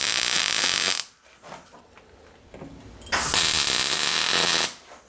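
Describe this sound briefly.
An electric drill boring through a steel plate.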